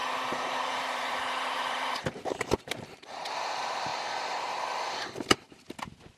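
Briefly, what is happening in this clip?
Electric heat gun blowing steadily, softening the glue on a cardboard box's flaps.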